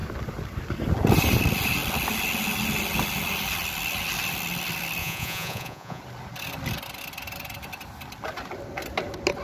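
Bicycle rolling over paving stones, with wind noise and a thin, steady high whine for several seconds. There is clicking and rattling from the bike in the last few seconds.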